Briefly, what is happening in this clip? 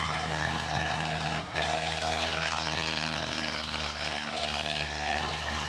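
Tractor engines running steadily, their pitch rising and falling as they rev, with a few brief abrupt breaks.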